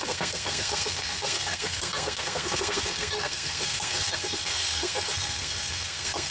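Okra and bitter gourd sizzling as they are stir-fried in a metal wok, with a metal spoon scraping and knocking against the pan in irregular clicks. The sizzling cuts off suddenly at the end.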